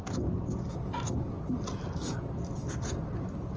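Fingers pressing and rubbing burlap down onto the edge of a frame to set it in hot glue: a faint, scratchy rubbing with a few light ticks.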